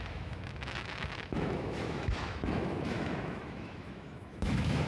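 Aerial fireworks shells bursting: crackling, then sharp reports about one and a half and two and a half seconds in, and a loud boom a little after four and a half seconds that dies away slowly.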